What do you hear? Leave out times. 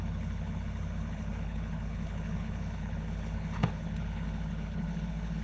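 Yanmar ViO80 excavator's diesel engine running steadily while the machine grades soil with its bucket.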